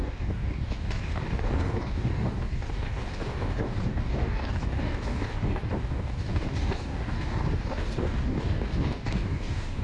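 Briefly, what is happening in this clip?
Mountain bike descending a wet dirt trail: wind rumbling on the mounted camera's microphone, tyres running over mud and roots, and the bike rattling with frequent knocks.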